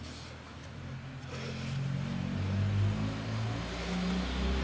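An engine running, its low hum shifting in pitch and growing louder from about a second in.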